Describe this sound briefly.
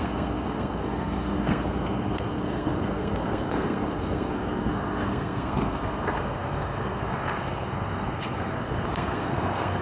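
Steady high-pitched chirring of insects.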